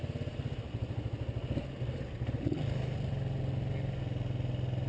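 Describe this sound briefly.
Honda CB125S single-cylinder four-stroke engine running steadily at idle, just after starting.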